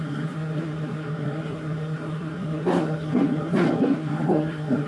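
Acrylic cover of an LCD resin 3D printer knocking and clacking as it is lowered and seated onto the printer's metal base: about five light knocks, starting about three seconds in.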